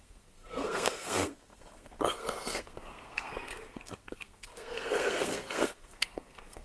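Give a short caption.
Close-miked eating sounds of a person chewing and biting braised beef bone marrow and the meat on the bones: a steady stream of wet mouth clicks, with several louder bursts of biting and sucking spread through.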